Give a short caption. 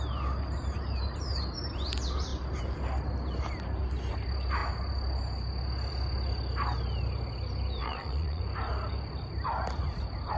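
Outdoor field ambience: a steady high-pitched insect drone that breaks off briefly a few times, with birds chirping and calling over it and a low rumble underneath.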